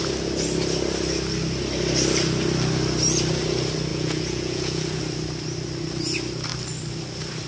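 Outdoor ambience: a steady low hum and a steady high-pitched drone, with a few short, high chirps scattered through.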